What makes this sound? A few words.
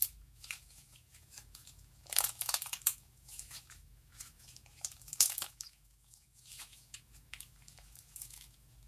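slime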